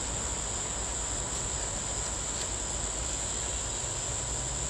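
Crickets trilling in a steady, unbroken high-pitched chorus, over a low steady rumble.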